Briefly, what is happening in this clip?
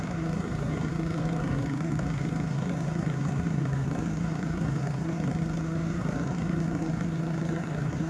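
Fishing boat's engine running steadily with a constant knocking drone.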